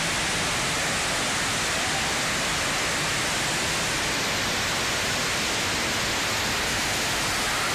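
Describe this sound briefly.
Steady loud rush of water from a FlowRider surf simulator, its pumped sheet of water flowing up the wave ramp. Voices cut through it.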